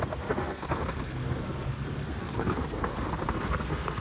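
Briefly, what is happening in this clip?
Inside a vehicle driving a dirt off-road track: the engine's steady low hum under rough tyre and road noise.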